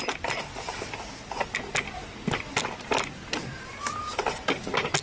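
Irregular light clicks and knocks of a rebuilt alternator being handled and worked into its mounting in the engine bay, with one sharper knock near the end.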